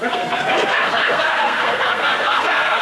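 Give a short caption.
A group of people laughing and chattering together.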